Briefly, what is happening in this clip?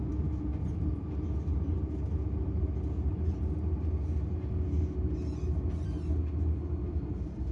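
MTR M-Train electric train heard from inside the car while running: a steady low rumble with a motor whine that glides up and down, and scattered clicks from the wheels on the rails.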